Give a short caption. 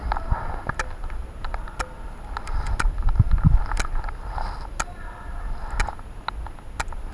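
Muffled handling or rubbing noise: scattered sharp clicks over a low rumble, with faint, indistinct voices now and then.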